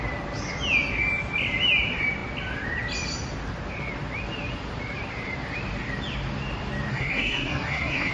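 Birds chirping in short, repeated notes, busiest a second or two in and again near the end, over a steady low background hum of the city.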